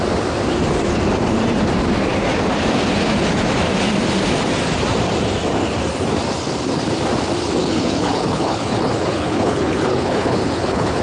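Strong wind buffeting the microphone: a loud, steady rushing and rumbling that drowns everything else.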